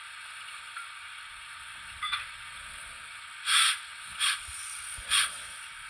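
Steam-locomotive sound from an ESU V5 sound decoder through the model's small Leo speaker: a faint steady hiss, then four short hissing bursts of steam between the middle and the end, the last one a little longer.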